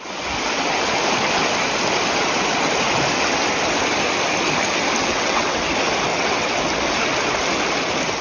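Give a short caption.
Shallow stream rushing and splashing over rocks: a steady wash of running water.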